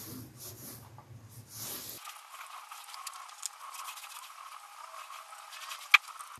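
Foam gloss roller rolling wet two-pack paint across a car bonnet: a faint sticky crackle and hiss, with one sharp click about five and a half seconds in.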